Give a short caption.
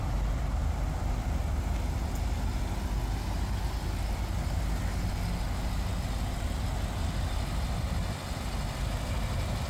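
Steady outdoor traffic rumble, strongest in the low end.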